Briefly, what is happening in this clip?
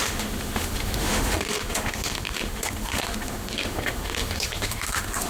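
Close-miked biting and chewing of chocolate-coated ice cream bars on sticks: a dense run of irregular crackles and crunches as the chocolate shells break, with wet chewing between.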